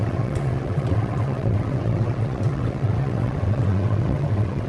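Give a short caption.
Steady low mechanical hum, with a few soft, sharp clicks and smacks from people eating rice and mutton curry by hand.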